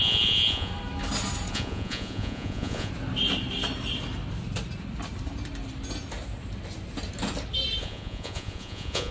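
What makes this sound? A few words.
vehicle horn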